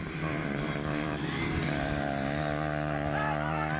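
Small moped engines running, one passing close by; the engine note dips about two seconds in and then holds steady.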